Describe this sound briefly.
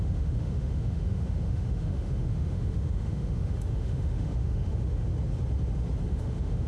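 Steady low background rumble at an even level, with a few faint clicks spread through it.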